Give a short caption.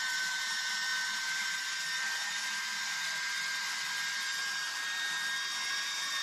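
Two small 30 x 30 mm aluminium-cased RC cooling fans, one Surpass Hobby Rocket and one unbranded, running together off a battery with a steady high whine and airy hiss.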